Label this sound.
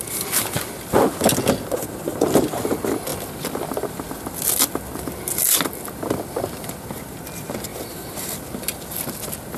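gear handling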